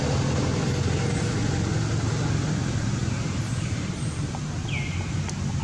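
Steady low outdoor background rumble. Over it, a short high falling call repeats: faintly about half a second in, clearly about four and a half seconds in, and again just before the end.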